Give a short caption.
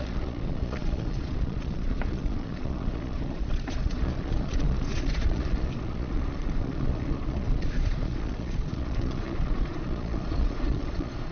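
Mountain bike descending a dirt trail: a steady low rumble of knobby tyres rolling over the ground and wind buffeting the camera's microphone, with scattered clicks and rattles from the bike over bumps.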